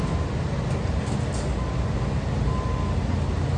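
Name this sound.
hand tools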